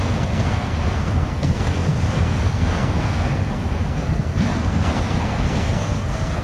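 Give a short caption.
Freight train's autorack cars rolling past at close range: a steady rumble and rush of steel wheels on rail.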